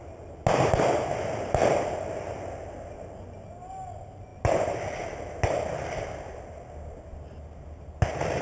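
Shotgun shots fired at pheasants: six reports, the first two close together and the loudest, the rest spread over the following seconds, each trailing off in a long rolling echo.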